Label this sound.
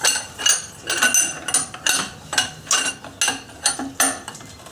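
lug wrench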